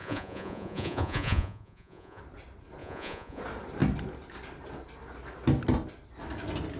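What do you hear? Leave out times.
Custom aluminium 4WD drawers being slid open and shut on their runners, with latch clicks and metal clatter. Several heavy knocks stand out.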